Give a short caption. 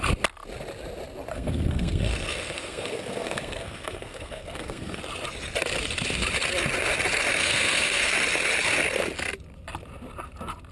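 Wind rushing over an action camera's microphone, with skis or a board sliding fast over packed snow during a downhill run.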